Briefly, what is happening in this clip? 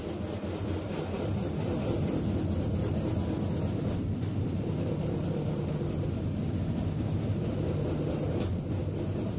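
Steel wheels of a pedal rail bike rolling along railway track: a steady rumble with occasional clunks.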